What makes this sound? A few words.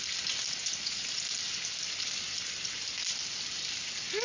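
frying meat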